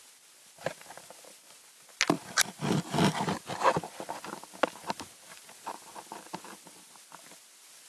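Close rustling and scraping of plant leaves and stalks, with sharp knocks and a loud burst of rubbing about two to four seconds in, fading to scattered soft clicks.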